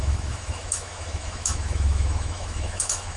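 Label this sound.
computer mouse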